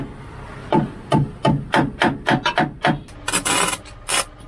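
A rapid, irregular series of sharp knocks, about nine in three seconds, followed by a short rush of noise and one more knock.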